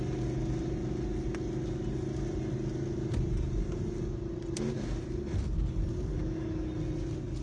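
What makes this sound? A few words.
car interior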